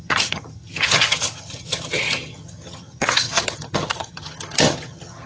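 Plastic DVD cases and their paper inserts being handled, rustling and crinkling, with a series of sharp clicks and snaps from the plastic case.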